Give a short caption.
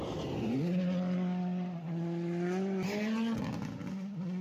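A 2022 Rally1 rally car's turbocharged four-cylinder engine revving hard on a gravel stage. Its pitch climbs and drops sharply with each gear change, over about two passes.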